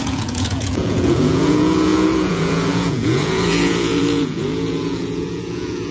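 Stepside pickup truck's engine accelerating hard down a dirt drag strip. The revs climb, drop sharply at two gear changes about three and four and a half seconds in, climb again after each, and the sound fades as the truck pulls away.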